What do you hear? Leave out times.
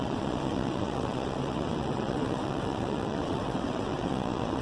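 Steady rushing of a fast, rocky mountain river.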